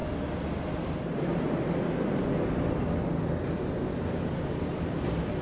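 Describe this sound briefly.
Diesel engine of a loader running and changing revs as it clears manure bedding out of a cow pen, with a few knocks.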